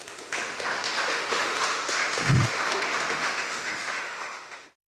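Audience applauding at the end of a talk, building up in the first second and fading out, with a short low bump about two and a half seconds in.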